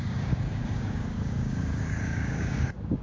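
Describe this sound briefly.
Wind buffeting the microphone in a steady low rumble.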